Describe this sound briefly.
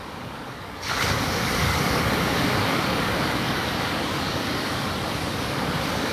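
Waves washing in and wind blowing across the microphone.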